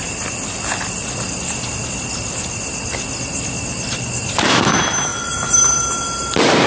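A small 'Penta' sky-shot firework tube: the fuse burns quietly for about five seconds with crickets chirping, then two sharp bangs come about two seconds apart. The second bang is followed by a brief crackling hiss.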